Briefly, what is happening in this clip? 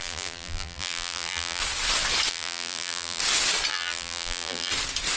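Dry fallen leaves crunching and rustling underfoot.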